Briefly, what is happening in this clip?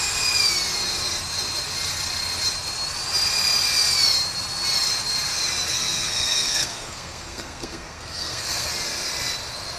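Handheld electric angle grinder grinding on welded metal in several passes with brief let-ups. Its high motor whine drops in pitch each time the disc is pressed into the work and rises again when it is eased off.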